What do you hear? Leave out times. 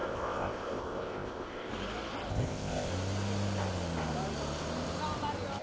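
Street traffic.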